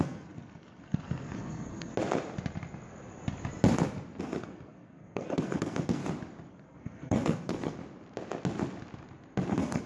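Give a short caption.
Aerial firework shells bursting in quick succession.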